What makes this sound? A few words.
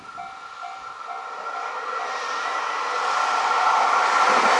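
train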